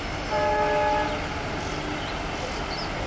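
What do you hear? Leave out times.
WAM-4 AC electric locomotive hauling a passenger train at slow speed, with a steady rumble of the running locomotive and wheels.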